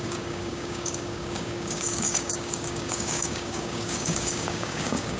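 Mal-Shi puppy playing with a plush toy on a puppy pad: soft scuffling, rustling and light bumps as it tugs and chews, with a faint intermittent high rattle. A faint steady hum stops about four and a half seconds in.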